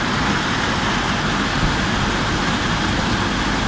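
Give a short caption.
Steady rain falling, an even hiss of drops.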